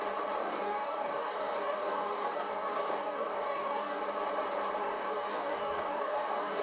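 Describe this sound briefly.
Steady, unbroken hiss of static from the speaker of a homemade ghost-box device with an analogue meter, run as a noise channel for spirit voices.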